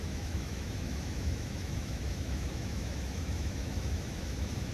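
Wind buffeting the microphone in a steady, uneven low rumble over a constant rushing hiss of flowing river water.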